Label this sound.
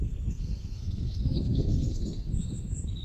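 wind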